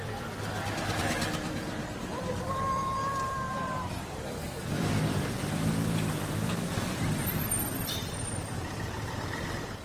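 City street traffic: a vehicle engine running low, swelling louder from about four and a half seconds in. There is a brief high squeal about two and a half seconds in, with people talking in the background.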